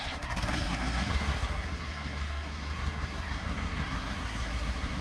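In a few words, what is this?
diesel engine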